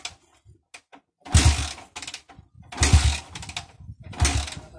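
Honda TMX 155 single-cylinder engine being kick-started three times, about a second and a half apart. Each kick turns it over briefly but it does not catch. The engine has been choked while fuel is still not flowing down to the carburetor.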